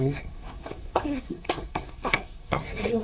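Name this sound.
hand tools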